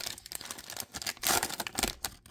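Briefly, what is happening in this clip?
Foil wrapper of a Prizm football card value pack being torn open and crinkled by hand.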